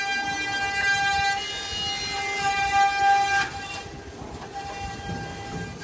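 CNC trimming machine's high-speed spindle whining steadily as its cutter trims the flange of a vacuum-formed hard plastic suitcase shell. The whine weakens for about a second some three and a half seconds in, then comes back.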